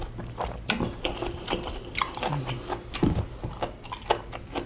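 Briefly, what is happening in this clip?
A person biting into and chewing crisp unripe green mango close to the microphone.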